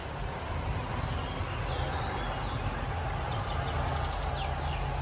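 Steady ambient background noise with a low hum, and a few faint, short high chirps from birds about two and four seconds in.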